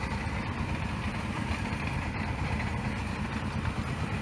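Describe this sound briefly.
Small stationary engine running steadily, driving a water-well drilling rig.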